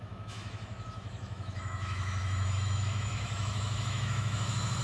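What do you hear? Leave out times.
Indian Railways EMD WDP-4D two-stroke diesel locomotive passing close with its passenger train, its engine running with a loud, steady deep drone.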